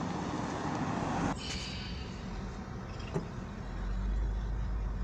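Car driving, heard from inside the cabin: steady road and engine noise, louder for the first second and a half, then lower. There is a light click a little past three seconds, and a low rumble swells about four seconds in.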